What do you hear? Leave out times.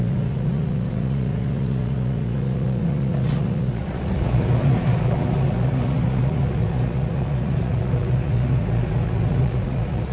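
A Jeep engine idling steadily.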